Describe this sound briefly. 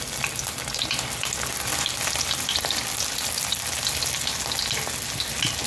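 Dried fish (daing) frying in hot oil in a wok: a steady sizzle with many sharp crackles and pops.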